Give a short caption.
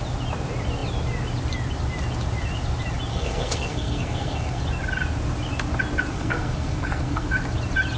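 Wild turkeys calling, faint.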